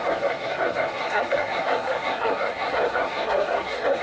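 O-gauge model freight cars rolling along three-rail track, their metal wheels making a steady rolling clatter on the rails.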